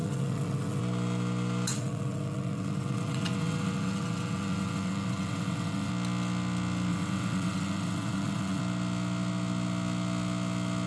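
Dolce Gusto Genio S capsule coffee machine's vibration pump buzzing steadily as it brews coffee into a mug, with a sharp click about one and a half seconds in. The pump cuts off shortly before the end.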